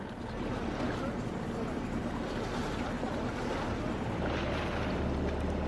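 Wind buffeting the microphone over the wash of lake water, heard from aboard a boat. A steady low hum, typical of a boat engine, comes in about two-thirds of the way through.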